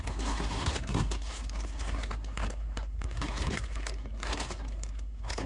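Plastic zip-top bags crinkling and rustling in irregular bursts as hands dig through a tub of bagged loose action figures, then pick one bag up and handle it.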